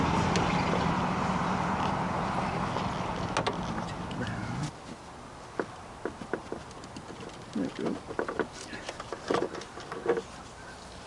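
Wiper arm being wiggled off its splined pivot shaft, with a single sharp click about three and a half seconds in, over a steady vehicle engine hum that slowly fades and stops abruptly at a cut. After that, quieter scattered small clicks and knocks of gloved hands handling the wiper arm at its pivot.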